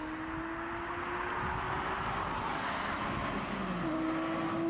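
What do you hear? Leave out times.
BMW E36 M3's straight-six engine coming closer and growing louder over a rushing noise.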